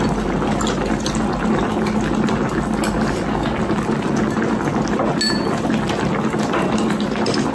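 Chicken hotpot broth boiling in its pot, a steady bubbling, with a few light clicks now and then.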